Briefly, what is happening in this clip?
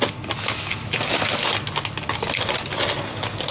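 Close-up mouth sounds of eating KFC fried chicken: small crisp clicks and crackles of biting and chewing the breaded meat.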